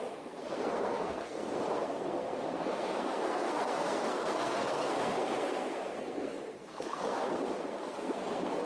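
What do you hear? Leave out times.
Sea waves breaking on a sandy beach.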